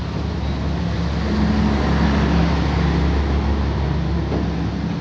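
Vietnam Railways passenger coaches rolling past close by, a steady rumble of steel wheels on rail with a low hum underneath, swelling a little about one and a half seconds in.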